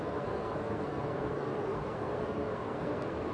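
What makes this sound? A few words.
background noise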